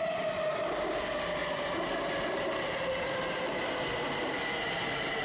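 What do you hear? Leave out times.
Kaohsiung MRT electric train pulling into an elevated station and braking.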